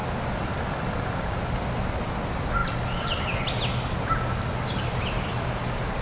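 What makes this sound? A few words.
songbird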